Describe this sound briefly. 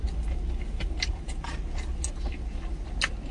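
Chewing, with frequent small clicks of wooden chopsticks on a stainless steel thermos lunch box, over a steady low rumble inside the truck cab.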